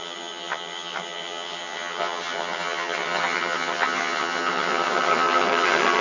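A pickup truck driving up toward the microphone, its engine and road noise getting steadily louder. Two short clicks come about half a second in.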